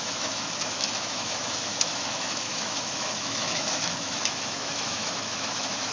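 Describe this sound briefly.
Tractor engine running with its PTO-driven Yapel DG 140 reaper-binder cutting through dry reeds: a steady mix of engine noise and the machine's cutting and the reed stalks being pushed through it, with a few faint sharp clicks.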